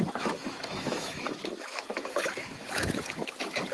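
Water noise and scattered sharp splashes from a hooked permit thrashing at the surface alongside a boat as it is led into a landing net.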